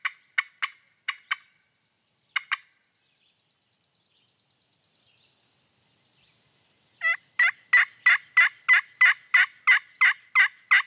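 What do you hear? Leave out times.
Turkey calling by a hunter: loud, sharp single cutts and short clusters of them.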